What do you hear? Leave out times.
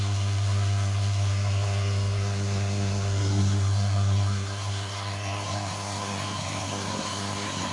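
Electric car polisher running with its pad on car carpet, a loud steady motor hum as the pad vibrates against the pile to shake loose embedded sand.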